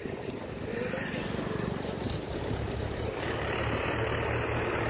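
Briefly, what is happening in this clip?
Stream water rushing steadily.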